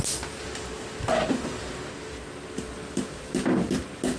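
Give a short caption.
Sharp clicks from test-probe tips touching an LED TV panel's circuit traces.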